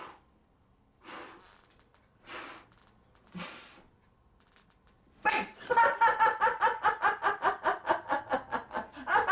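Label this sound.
balloon inflation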